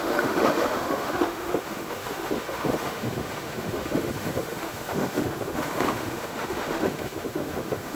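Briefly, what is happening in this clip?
Wind rushing over the microphone and the hiss and scrape of sliding over packed snow during a downhill run, rising and falling in level without a break.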